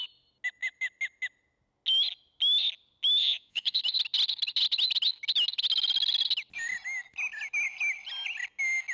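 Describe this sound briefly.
Recorded songs and calls of several different bird species played one after another from the sound modules of plush toy birds: short bursts of trills, rapid repeated notes and whistles separated by brief pauses.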